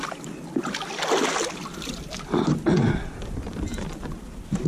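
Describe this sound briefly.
Irregular knocks and thumps on a fishing boat.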